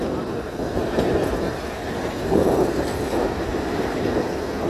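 Shimla toy train on the narrow-gauge Kalka–Shimla line, heard from on board: a steady running noise of wheels on the track that swells and eases a few times.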